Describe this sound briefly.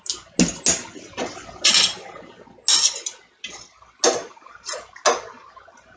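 Metal kitchenware clinking and knocking.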